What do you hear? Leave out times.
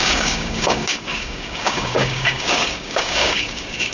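Bubble wrap and plastic packing wrap crinkling and rustling as a taped cardboard parcel is handled and unwrapped by hand, with many irregular sharp crackles and some tearing.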